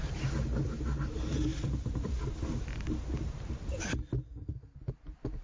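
Wind buffeting the microphone, a loud, low rumble. Near the end a few knocks and bumps come as the camera is handled and settled.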